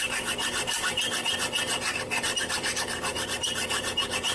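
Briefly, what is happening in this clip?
A hand file rasps against the freshly welded steel of a motorcycle's passenger footpeg mount, levelling the built-up weld. The scraping is continuous.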